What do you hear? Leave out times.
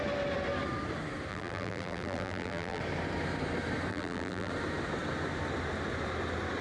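Diesel engines of SHANTUI bulldozers and a tipping dump truck running with a steady low drone.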